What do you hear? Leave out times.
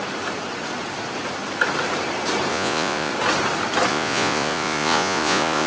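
Pepper robot's omniwheeled base rolling across the floor.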